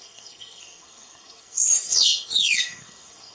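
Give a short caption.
A squirrel calling in three short bursts.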